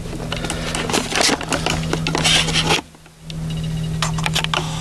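Scattered light clicks and scrapes over a steady low hum. All sound drops out briefly about three seconds in.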